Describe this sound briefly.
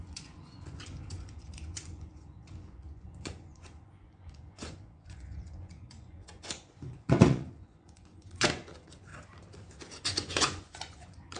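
Cardboard box packaging being handled and opened by hand: a string of small taps, scrapes and rustles of cardboard flaps and inserts, with a few louder knocks and rattles now and then.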